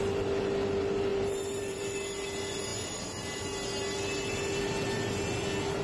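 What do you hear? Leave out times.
Automatic saw-blade paper core cutting machine running: a steady, even machine noise with a constant mid-pitched hum.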